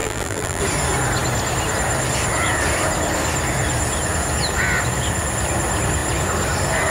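Outdoor ambience with birds calling now and then: a few short, faint calls, about two and a half seconds in, four and a half seconds in and near the end, over a steady low rumble and a thin high whine.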